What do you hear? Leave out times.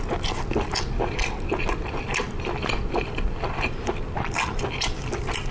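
Close-miked eating sounds: biting into and chewing ring sausage with raw garlic, with wet mouth noises and crunching, and many quick clicks throughout.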